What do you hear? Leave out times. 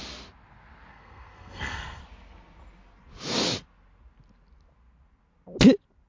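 A man breathing heavily and sighing close into a handheld microphone, four slow breaths.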